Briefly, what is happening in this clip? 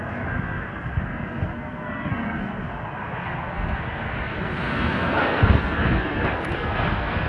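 Landing airliner jet engines heard from beside the runway.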